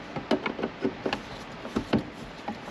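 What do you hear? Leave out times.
Irregular small clicks and taps of a hand screwdriver backing out Phillips screws from a car's plastic overhead console.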